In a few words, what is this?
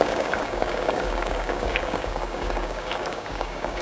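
sizzling food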